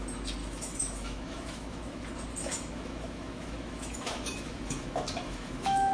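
A metal fork tapping and scraping against a ceramic bowl in scattered light clicks, over a steady low hum. About five and a half seconds in, a loud, steady high tone starts and holds.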